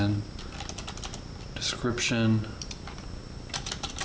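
Computer keyboard typing: two short runs of quick keystrokes, one about a second in and one near the end, as a word of code is typed.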